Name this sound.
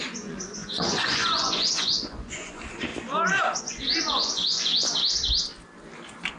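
bird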